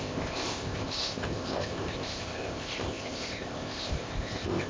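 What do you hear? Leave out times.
Narrow-gauge steam train's wagons running along the track, wheels clattering over rail joints with irregular sharp knocks over a steady rumble.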